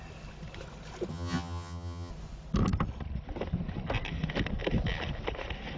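Knocks and rattles on a small fishing boat as people move about at the rail and jostle the camera, over a steady low rumble. One loud knock comes about two and a half seconds in, followed by a busy run of smaller knocks and rattles.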